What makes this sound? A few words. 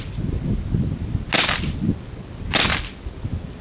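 rifle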